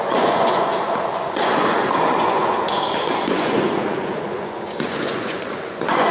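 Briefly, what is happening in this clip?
Tennis balls struck by rackets and bouncing on an indoor hard court during a doubles rally.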